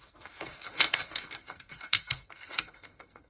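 A thick stack of paper banknotes (five-dollar bills) being gathered, rustled and squared in the hands: an irregular run of soft flicks and taps.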